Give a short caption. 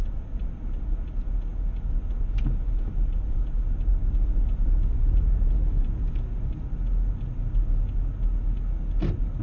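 Car driving along a road.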